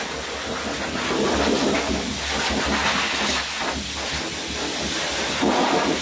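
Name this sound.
pet dryer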